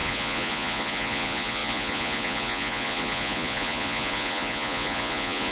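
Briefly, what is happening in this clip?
Band sawmill blade cutting lengthwise through a teak log, the saw and its drive running steadily with a constant high-pitched whine over the machine's hum.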